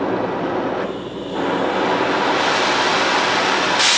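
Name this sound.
cutting torch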